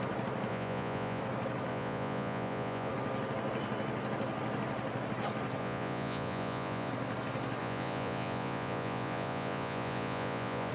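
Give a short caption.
A steady, even engine drone, like a motor idling, with a couple of brief faint clicks.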